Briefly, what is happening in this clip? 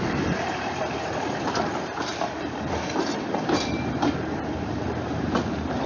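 Narrow-gauge diesel locomotive running into the station.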